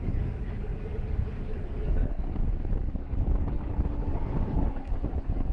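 Wind rushing over the microphone and a low rumble while riding a Zero DSR-X electric motorcycle, with a faint whine from its electric drive that shifts in pitch with speed.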